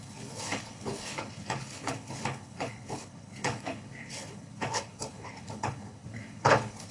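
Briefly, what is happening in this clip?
Flat metal spatula stirring and scraping cooked semolina around a wok, in irregular bursts of scrapes and clacks against the pan.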